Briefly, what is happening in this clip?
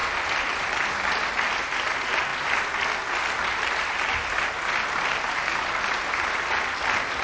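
A large audience applauding steadily.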